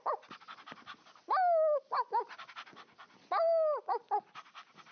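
A woman imitating a dog with her voice: quick, steady panting, broken twice by a held, slightly falling bark, each followed by two short yips.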